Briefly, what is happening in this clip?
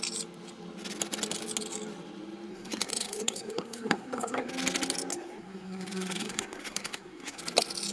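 Serrated bread knife sawing through the crust and crumb of a sponge cake in short rasping back-and-forth strokes, coming in several bursts, with an occasional click of the blade against the stone countertop.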